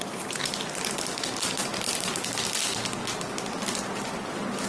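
Thin clear plastic packaging bag crinkling as it is handled, a quick irregular run of crackles that thins out after about three and a half seconds.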